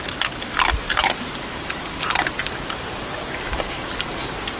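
A Cairn Terrier crunching small pieces of dry kibble taken from a hand: four short crunches in the first half, then only a faint hiss.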